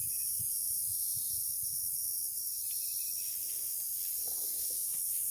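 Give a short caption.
Steady high-pitched chorus of insects, with one pulsed chirp repeating at an even pace through it.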